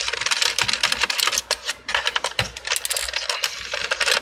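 Quick, irregular run of small clicks and taps from a hand working the hidden screws and screwdriver on a laptop's bottom cover, with a brief pause about two seconds in.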